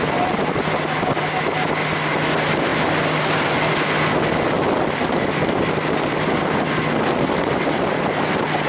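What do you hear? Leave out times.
Motorboat engine running at a steady speed with a constant low hum, under rushing water and wind buffeting the microphone.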